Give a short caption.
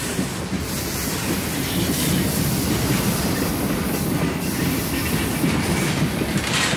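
A train rolling past on the rails with a steady low rumble, and high wheel squeals that flare up several times.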